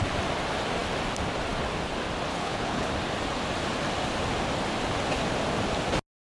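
Steady rush of low ocean surf washing through the shallows, with one faint tick about one and a half seconds in; the sound cuts off abruptly near the end.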